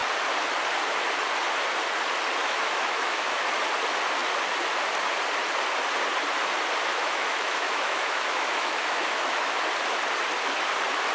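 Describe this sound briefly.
Rushing river water, a steady, even hiss of flowing water with little low rumble.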